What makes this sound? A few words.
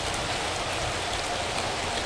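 rain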